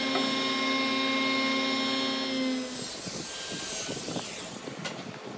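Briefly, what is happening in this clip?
Spindle moulder (wood shaper) cutting a profile along the edge of a red hardwood board.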